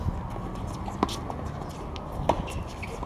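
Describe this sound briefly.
Doubles tennis rally on a hard court.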